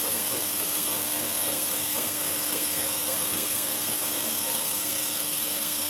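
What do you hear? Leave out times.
Front-loading washing machine taking in water for a rinse: after two short clicks, the inlet valve opens with a sudden hiss of rushing water over a steady hum.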